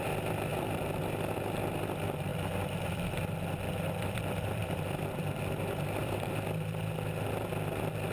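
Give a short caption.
Racing hydroplane's engine running hard and steady at speed.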